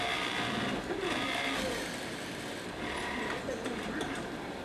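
Industrial sewing machine stitching a garment, running in two spurts of about a second each with a short break between, then going quieter.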